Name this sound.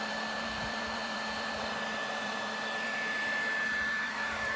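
blower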